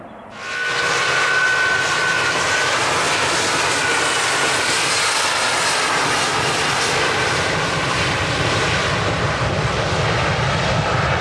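Jet airliner's engines at high thrust on a takeoff run: a loud, steady roar with a whining fan tone. It comes in suddenly about half a second in and eases slightly near the end.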